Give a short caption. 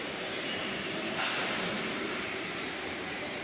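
Bombardier R62A subway train standing at the platform with a steady hum and two long hisses of air.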